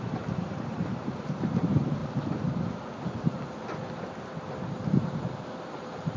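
Low, uneven rumble of a vehicle driving along, heard from inside the cab, with a high, rapid, evenly pulsing trill running throughout.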